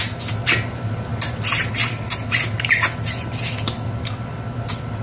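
Close-up mouth sounds of eating: a string of short wet lip smacks and sucking clicks as seafood-boil sauce is licked and sucked off the fingers, with a brief squeak of suction about halfway through.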